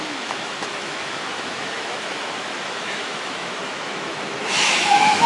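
Steady outdoor city ambience, an even hiss with no distinct sources. About five seconds in comes a louder rush of hiss lasting about a second, and near the end a person starts whistling a steady note.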